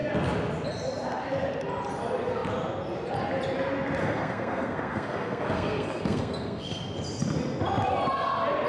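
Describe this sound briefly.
Basketball game in a large gym: a basketball bouncing on the hardwood court among the shouts and chatter of players and coaches.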